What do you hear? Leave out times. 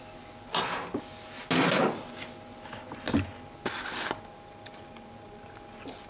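Kitchen clatter: scattered light clicks.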